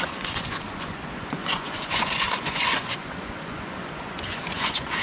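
A knife cutting pats off a stick of butter through its paper wrapper, with the wrapper crinkling and rustling in several short bursts, the last one near the end the loudest.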